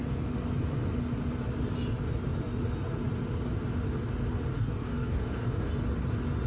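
Steady low rumble of background noise, like busy street or traffic ambience, with a low steady hum over it; it cuts off abruptly at the end.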